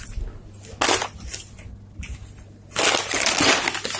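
Newspaper and plastic sheeting crinkling as hands crumple and press them into a cardboard box: a short rustle about a second in, then a longer bout of crinkling near the end.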